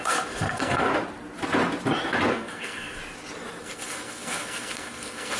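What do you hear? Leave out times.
Ratcheting wrench working a bolt on a steel golf-cart frame.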